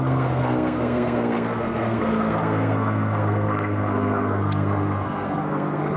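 Supermarine Spitfire's V12 piston engine and propeller in a display flypast, a steady note that drops lower about half a second in.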